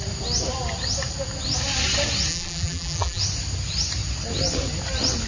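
Forest background: a short, high, rising chirp repeated about twice a second from a small wild creature, over a steady low rumble, with a brief hiss about one and a half seconds in.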